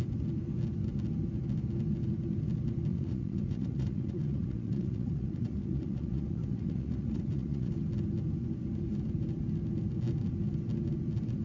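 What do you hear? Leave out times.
Steady low drone inside the cabin of a Boeing 777-300ER in flight: the GE90-115B engines and airflow over the fuselage, heard from a window seat over the wing, with a few faint steady hums above the rumble.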